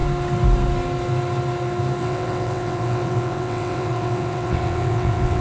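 Rikon 14-inch bandsaw running steadily with a constant motor hum while a maple board is fed through its blade.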